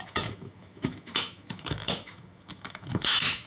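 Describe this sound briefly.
Clicks and knocks of a steel mixer-grinder jar being handled: the lid set on and its plastic clips snapped and unlatched.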